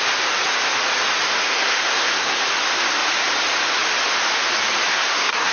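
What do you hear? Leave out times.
A steady, even hiss with no separate events, like rushing water or wind.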